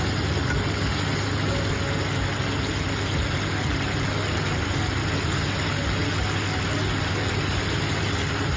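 Onion-tomato masala sizzling and bubbling in oil in a karahi, a steady hiss over a constant low hum.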